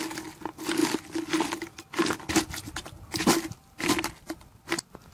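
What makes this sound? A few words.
fish bucket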